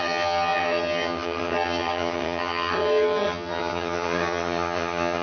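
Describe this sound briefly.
Vehicle horn honked in separate blasts.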